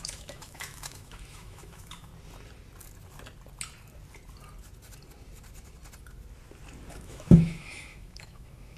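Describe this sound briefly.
Crispy fried batter crumbs crackling and crunching as they are pressed by hand onto a skewered sausage: a scatter of small crackles.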